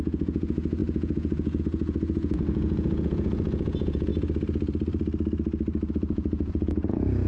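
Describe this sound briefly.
KTM RC 390's single-cylinder engine breathing through an SC-Project aftermarket exhaust.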